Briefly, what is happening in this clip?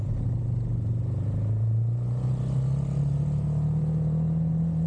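Car engine running while driving, its low note rising and dropping in pitch several times as the car speeds up and slows, over a steady road rumble.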